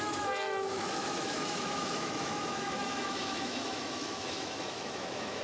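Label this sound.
freight train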